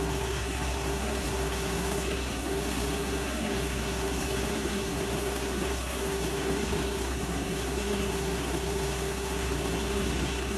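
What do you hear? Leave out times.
Big Red XP portable band sawmill running steadily, its engine driving the band blade through an oak log in one continuous cut.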